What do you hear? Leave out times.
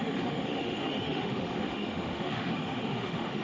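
Fritters deep-frying in a large iron kadhai of oil over a street-stall burner: a loud, steady, dense rush of bubbling oil and burner flame.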